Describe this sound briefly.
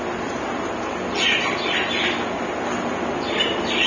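Budgerigars chirping.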